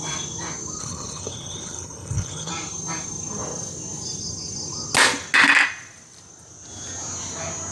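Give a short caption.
A homemade twig-and-rubber-band slingshot is shot at a snack can.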